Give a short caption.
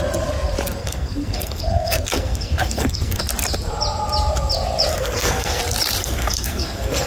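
A knife blade prying and scraping into a rotting palm trunk, its dry fibres crackling and snapping in sharp, irregular clicks throughout. Chickens cluck faintly underneath.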